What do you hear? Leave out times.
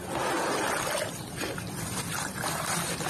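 A block of dry, grainy dirt crumbled by hand over a basin of water, crackling as it breaks, while the loose grit trickles and splashes into the water in irregular pours.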